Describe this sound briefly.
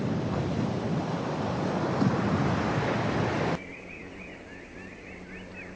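Small birds chirping faintly.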